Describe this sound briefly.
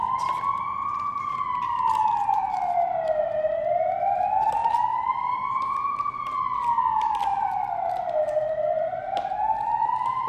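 Ambulance siren wailing.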